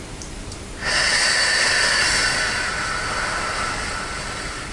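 A deep breath out, a breathy hiss that starts suddenly about half a second in, is loudest at first, then tapers off over several seconds.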